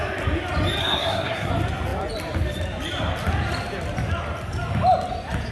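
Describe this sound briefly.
Basketball bouncing on a hardwood gym floor in repeated thuds, amid the steady chatter of players and spectators in a large hall.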